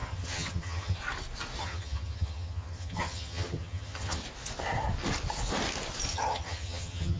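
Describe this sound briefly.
Two German shorthaired pointers, an adult and a puppy, play-fighting on a dog bed: irregular scuffling and rustling of bedding with short, scattered dog vocalisations.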